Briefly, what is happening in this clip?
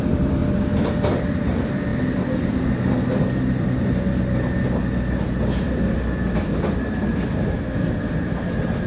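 Jubilee line 1996 Tube stock heard from inside the carriage, running at speed and slowing: a steady rumble of wheels on rail with frequent rail-joint clicks, and a traction-motor whine that falls slowly in pitch as the train slows from about 57 to 34 mph.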